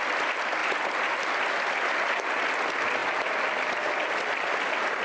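Steady applause from a large audience.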